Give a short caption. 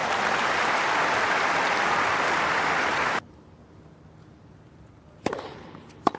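Tennis ball struck by rackets a few times as a rally ends.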